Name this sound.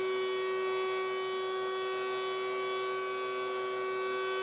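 thickness planer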